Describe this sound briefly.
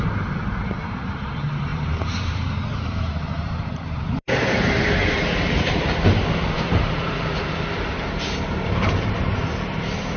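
Freightliner M2 garbage truck's diesel engine running, with the Labrie Helping Hand side-loader arm working carts and hisses from the air brakes. Several sharp knocks come through.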